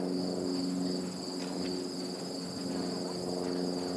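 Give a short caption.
A 2021 Yamaha XT250's single-cylinder engine running at low, steady revs, picked up by the camera's built-in microphone. Crickets chirp in a steady, pulsing high trill throughout.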